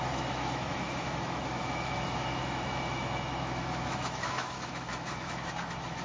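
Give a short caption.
Krone BiG M 420 self-propelled mower's V8 diesel running steadily under load while mowing.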